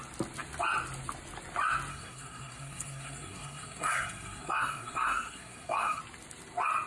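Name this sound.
dog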